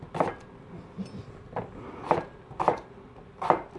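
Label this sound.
knife chopping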